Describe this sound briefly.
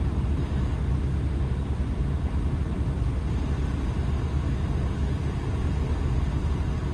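Steady low rumble of a car driving along an asphalt road, heard from inside the cabin: engine and road noise at an even speed.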